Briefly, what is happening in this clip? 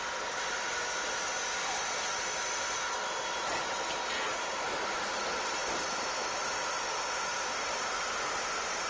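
Backhoe loader's diesel engine running loud and steady.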